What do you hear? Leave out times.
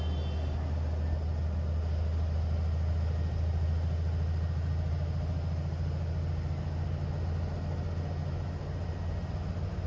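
Diesel bus engine droning steadily in the cabin at highway speed.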